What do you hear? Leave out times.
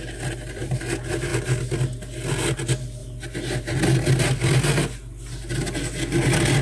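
Bare hand scraping and raking frost off the walls of a freezer compartment: rough scraping in repeated strokes, broken by brief pauses.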